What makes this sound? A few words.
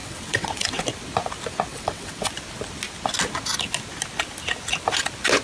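camcorder parts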